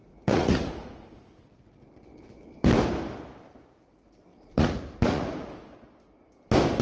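Firecrackers bursting: about seven sharp bangs at irregular intervals, some in quick pairs, each followed by an echo that dies away over a second or so.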